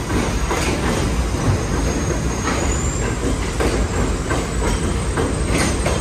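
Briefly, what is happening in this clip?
New York City Subway 1 train of R62A cars pulling into an elevated station.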